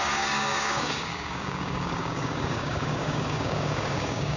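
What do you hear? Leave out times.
Drag race car engines running steadily.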